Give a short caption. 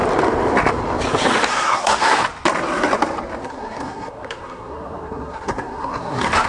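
Skateboard wheels rolling on rough concrete, with several sharp clacks of the board hitting the ground.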